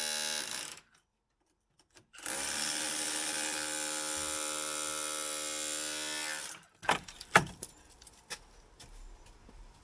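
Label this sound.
hammer drill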